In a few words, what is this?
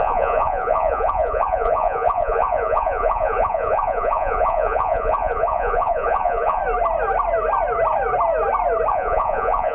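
siren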